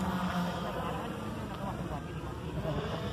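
Buzz of small electric motors and propellers on radio-controlled aircraft flying overhead, a steady hum that weakens and fades toward the end.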